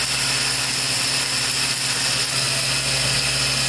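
CNC vertical machining center (DNM 5700L) milling aluminum soft jaws with an end mill under flood coolant. The spindle and cut make a steady machining noise with a constant hum, and coolant sprays over the work.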